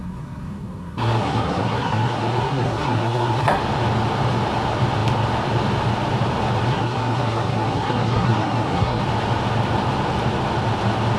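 An air conditioner running steadily inside the bus: a constant whooshing hum over a low drone. It starts abruptly about half a second in.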